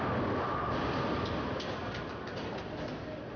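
Bowling ball rolling down the lane, a steady rumble over the din of a busy bowling alley, with a few faint clicks.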